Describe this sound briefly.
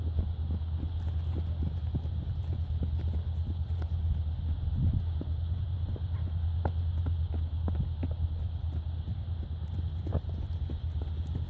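Hoofbeats of a horse trotting on a lunge line over grass and dirt: a quick, uneven run of dull thuds, over a steady low hum.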